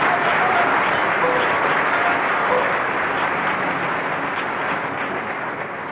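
Concert hall audience applauding, the clapping slowly dying down.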